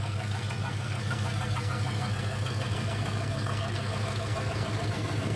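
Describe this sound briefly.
1955 Pontiac truck's engine running steadily while the truck is driven, heard from inside the cab.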